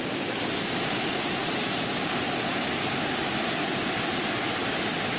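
A large waterfall's falling water: a steady rushing noise.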